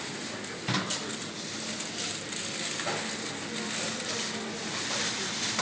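Steady hiss of supermarket background noise with a faint low hum and a couple of soft knocks, about one second and two and a half seconds in.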